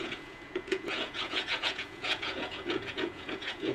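A spatula scraping and stirring sliced bitter gourd in a frying pan, in quick repeated strokes of about four a second from about a second in.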